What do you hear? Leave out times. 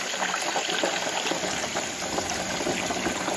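Herbicide solution poured in a steady stream from a bucket into a knapsack sprayer's tank through the mesh strainer in its filler opening, water splashing into the liquid already inside.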